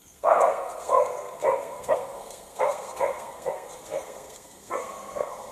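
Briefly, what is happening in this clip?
European roe deer barking.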